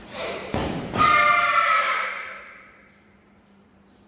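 Children's kiai shouted together in a team karate kata, a loud pitched shout about a second in that fades over a second or so. It comes right after a swish of a fast movement and a thud or two on the mat.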